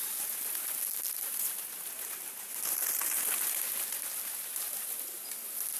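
A flock of feral pigeons cooing and flapping their wings, with a loud flurry of wingbeats about two and a half seconds in.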